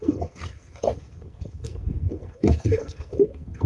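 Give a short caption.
Water sloshing and lapping against the side of a small drifting boat, with scattered short knocks and splashes at irregular intervals.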